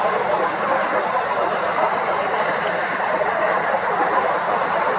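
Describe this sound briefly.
Steady outdoor city background hum, like distant traffic, with a few short, faint higher-pitched whirs and a couple of small clicks.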